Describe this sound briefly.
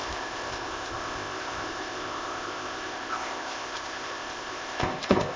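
Steady electrical hum and whine of a powered-up CNC vertical mill, held on several constant tones.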